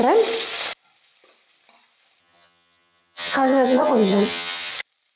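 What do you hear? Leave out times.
A spatula stirring chopped onions, green chillies and curry leaves in sizzling oil in a kadai, scraping against the pan as it sautés them.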